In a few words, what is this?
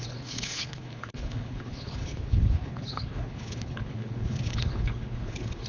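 knife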